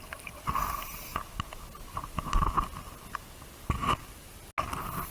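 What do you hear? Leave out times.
Muffled bubbling and gurgling of a diver's exhaled air, heard underwater through the camera, coming in several irregular bursts with a few sharp clicks among them.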